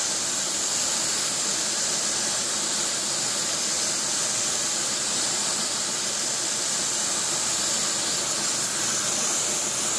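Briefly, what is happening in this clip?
Gas brazing torch flame hissing steadily as it heats a copper tube joint to melt a silver brazing ring.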